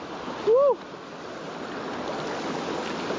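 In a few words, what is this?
stream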